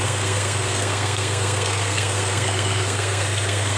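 Chicken in thick pepper masala sizzling steadily in a pan: a continuous frying hiss, over a steady low hum.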